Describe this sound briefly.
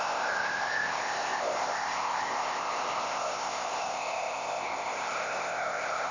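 Jet engines of a taxiing Airbus A320-family airliner, a loud steady rushing hiss.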